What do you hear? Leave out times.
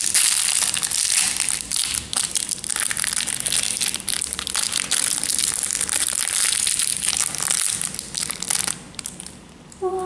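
Thin clear plastic candy bag being crinkled and pulled open by hand.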